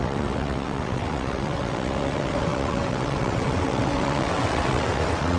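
New Volvo FH truck driving: a steady rushing drone of engine and road noise with a faint engine hum, growing slightly louder toward the end.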